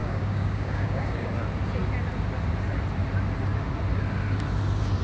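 Open-top tour bus moving through city traffic, heard from its upper deck: a steady low engine hum under even road and traffic noise, with faint voices in the background.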